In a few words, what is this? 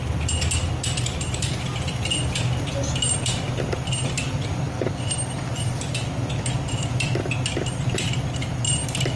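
clinking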